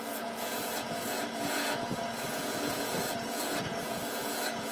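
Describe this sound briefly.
Wood lathe running with a steady hum while a hand-held turning chisel cuts the spinning wood. The cut is a continuous scraping with small irregular surges.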